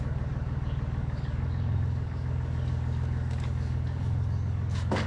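Compact wheel loader's diesel engine idling steadily, with a sharp clank about five seconds in.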